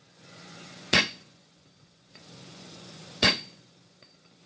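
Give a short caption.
Hammer blows on a glowing steel bar laid across a hot cut hardie in the anvil.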